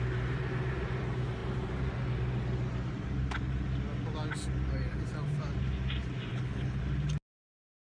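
Koenigsegg One:1's twin-turbo V8 running steadily at low revs, heard from inside the cabin, with a few sharp clicks and knocks. The sound cuts off suddenly near the end.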